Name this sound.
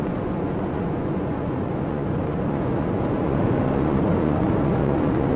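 rocket engine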